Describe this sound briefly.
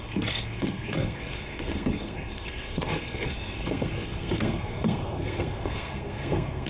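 Irregular knocks, taps and scrapes of plastic jugs being handled against a plastic wheeled trash bin.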